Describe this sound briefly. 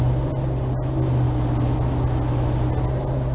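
Military wrecker truck's diesel engine running steadily while its crane boom drags and shifts a steel boat hull, the drone swelling slightly a few times.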